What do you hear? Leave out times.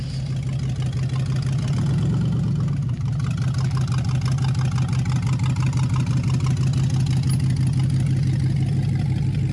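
Rat rod engines running loud and low as the cars roll slowly past at close range.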